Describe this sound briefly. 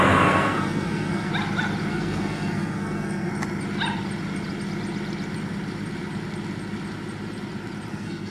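Heavy diesel construction machinery running steadily, a constant engine drone with a hum.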